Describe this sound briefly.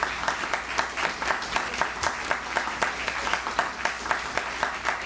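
Audience applauding steadily.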